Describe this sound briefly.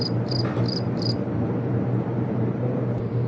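Cricket chirping.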